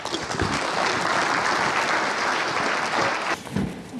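Audience applauding, which dies away about three and a half seconds in.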